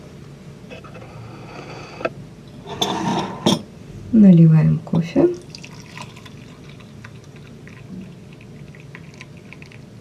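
Glass coffee carafe handled with a sharp clink about three and a half seconds in, then coffee poured from the carafe into a ceramic mug holding a metal spoon, a quiet trickle through the second half.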